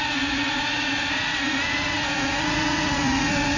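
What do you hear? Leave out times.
FPV racing quadcopter's brushless motors and propellers whining steadily, the pitch wavering as the throttle shifts.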